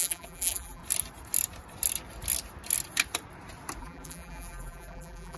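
Hand ratchet wrench clicking, about two clicks a second, as a bolt on the A/C condenser fan is turned out; the clicking stops a little over two and a half seconds in, followed by low handling noise.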